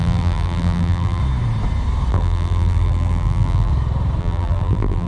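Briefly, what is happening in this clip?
Low, steady rumble of a motor vehicle under way. Its engine tone shifts up and down in steps a few times.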